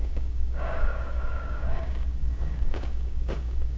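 A woman breathing out hard with the effort of a leg-lift core exercise, one long breath about a second in, with a few faint clicks around it.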